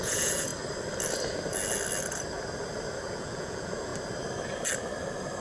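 Fishing reel working as a big hooked fish is fought up through an ice hole: quiet reeling with a few short, high buzzes in the first two and a half seconds and a sharp click near the end.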